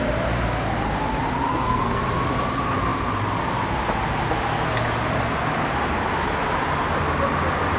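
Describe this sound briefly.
Steady city street traffic noise.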